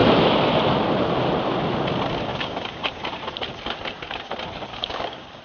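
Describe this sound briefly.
Wind noise on the microphone and tyre noise from a mountain bike descending a dirt trail at speed.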